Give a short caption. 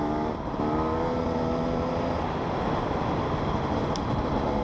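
Enduro motorcycle engine being ridden over a dirt trail, its pitch repeatedly rising and falling as the throttle opens and closes, over wind and ground noise.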